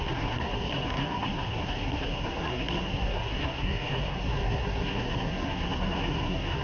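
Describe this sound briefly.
Model freight train running along the track, heard from a wagon in the train: a steady rolling, whirring running noise, with a sharp click now and then as the wheels cross rail joints and pointwork.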